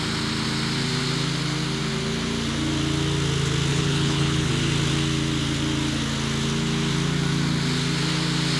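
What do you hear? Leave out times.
Small gasoline engine of a walk-behind power trowel running steadily while its float pan smooths fresh concrete.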